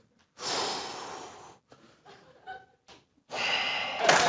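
A long, breathy exhale from the performer about a second in. Audience applause starts near the end and quickly grows loud.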